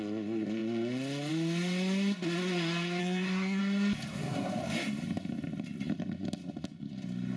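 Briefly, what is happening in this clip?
Rally cars, among them a Mitsubishi Lancer Evolution and a Peugeot 208, driving past one after another at speed, their engines revving up through each gear and dropping back at every shift.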